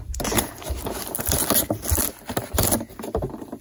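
Hands handling a cardboard toy box with a clear plastic window: a run of irregular taps, clicks and crinkles from the plastic and cardboard.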